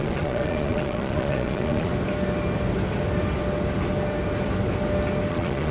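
A train's diesel engine running steadily: an even, low drone with a constant thin whine over it.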